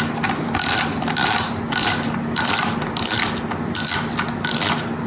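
1Zpresso JX hand coffee grinder's external adjustment dial being turned by hand toward fully closed burrs, clicking through its 25-micron steps at roughly two to three clicks a second.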